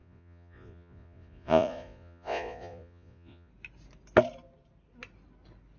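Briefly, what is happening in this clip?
Lumps of dough dropped one by one into a stainless steel bowl, each landing with a knock and a brief ring of the bowl.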